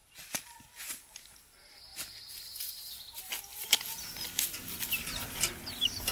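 Chickens moving about in a pen: scattered clicks and rustling with a few short high chirps, growing louder toward the end.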